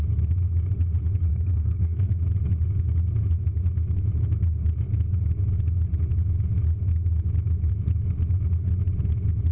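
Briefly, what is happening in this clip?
Steady low rumble of a jet airliner's engines and tyres heard inside the cabin as it rolls along the runway on its takeoff run.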